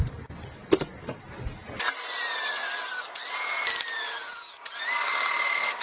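Jumei electric citrus juicer running with an orange half pressed on its spinning reamer: a loud whirring, grinding noise with a whine that slides down and up in pitch. It starts about two seconds in, after a few light knocks as the fruit is set on the cone, and cuts off shortly before the end.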